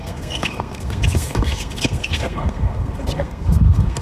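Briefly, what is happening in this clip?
Tennis ball struck by racquets and bouncing on a hard court.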